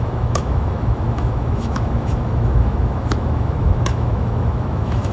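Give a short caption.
Tennis rally on a hard court.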